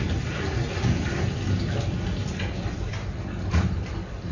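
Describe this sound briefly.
Tap water running into a stainless-steel sink during dish washing, with a few sharp knocks of dishes against the sink.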